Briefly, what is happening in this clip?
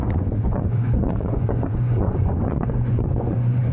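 Car ferry's engine running with a steady low drone, half buried under strong, gusty wind buffeting on the microphone.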